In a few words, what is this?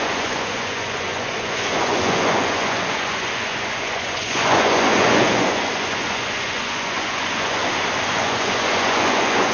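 waves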